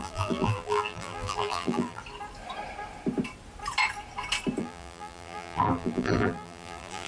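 Red wine poured into wine glasses, with a few sharp clinks of glassware, the loudest about six seconds in.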